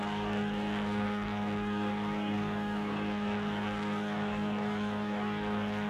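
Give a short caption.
Powered parachute's engine and pusher propeller running steadily in flight, very loud and close to the microphone: one constant low hum with many overtones, no change in pitch.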